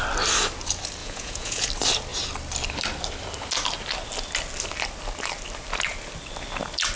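Close-miked chewing of crispy, sauce-glazed spicy fried chicken, a run of small crackling clicks with two sharp loud crunches, one a little under four seconds in and one about seven seconds in.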